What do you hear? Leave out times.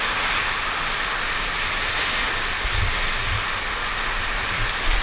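Whitewater rapids on a mountain river running very high, a steady rush of churning water heard close from a canoe's bow. There are occasional low thumps against the microphone.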